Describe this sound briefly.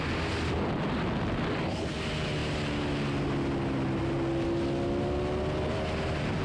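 Ducati Panigale V4 engine through an Akrapovic GP exhaust, heard from the rider's seat at speed in third gear, under heavy wind noise.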